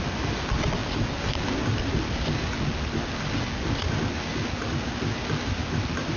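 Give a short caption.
Homemade HHO electrolysis cell running and producing gas: a steady fizzing hiss, broken by a few sharp clicks.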